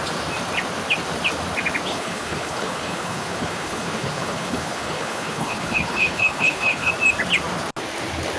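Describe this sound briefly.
Steady rain falling, with birds chirping in short bursts over it throughout.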